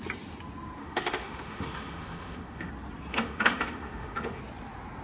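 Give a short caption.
A steady low background hum with a handful of irregular knocks and clicks.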